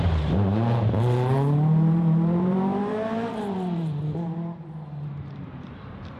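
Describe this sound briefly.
Historic rally car's engine running hard as the car drives past on the stage.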